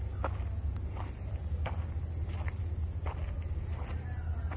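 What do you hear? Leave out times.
Steady high-pitched insect chorus, a fast-pulsing drone of crickets or katydids in subtropical woodland.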